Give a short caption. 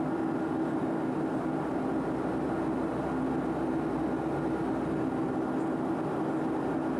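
Boeing 757-330 cabin noise in cruise: an even rush of air with the engines' steady drone and a few steady hums underneath, unchanging throughout.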